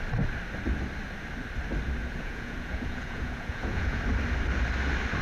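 Log flume boat floating along its water channel: a steady rush of flowing water around the hull, with a low rumble underneath.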